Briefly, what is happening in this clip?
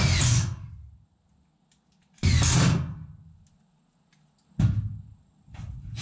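Power drill driving screws through corrugated sheet-metal wall panels.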